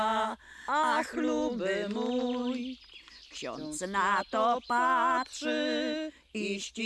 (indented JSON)
{
  "title": "Loryniec - Piosenka O jak mi teskno",
  "date": "2014-07-20 12:26:00",
  "description": "Piosenka nagrana w ramach projektu : \"Dźwiękohistorie. Badania nad pamięcią dźwiękową Kaszubów\".",
  "latitude": "54.05",
  "longitude": "17.89",
  "altitude": "138",
  "timezone": "Europe/Warsaw"
}